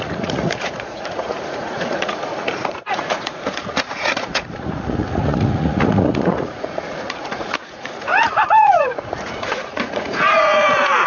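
Skateboard wheels rolling over concrete, a steady rough rumble with scattered clacks and knocks from the board. Near the end come loud yells, a couple of short falling ones and then a long drawn-out scream.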